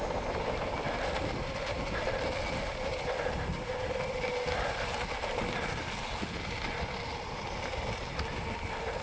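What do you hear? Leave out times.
Mountain bike rolling downhill on a dirt trail: steady tyre noise with the bike rattling and clattering over the bumps, and wind buffeting the microphone.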